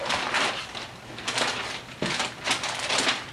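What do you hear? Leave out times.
Gift wrapping paper being torn and crumpled off a cardboard gift box, in a run of uneven ripping and rustling bursts.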